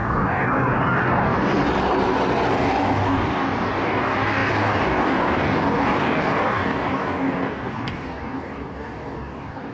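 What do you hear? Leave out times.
Motor vehicles passing one after another, each swelling up and fading away.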